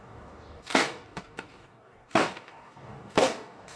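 Three sharp smacks, about a second in, then roughly a second and a half later, then a second after that, each dying away quickly: a homemade bamboo three-prong pole spear fired off its rubber sling band at a plastic bottle. Two faint clicks fall between the first two smacks.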